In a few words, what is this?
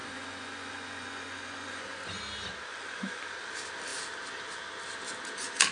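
stepper motor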